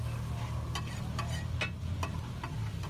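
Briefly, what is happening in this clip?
Chicken pieces sizzling in butter and masala on a large flat tawa griddle, a steady hiss, while a metal spatula scrapes and clinks against the griddle surface at irregular moments as the pieces are turned and pressed.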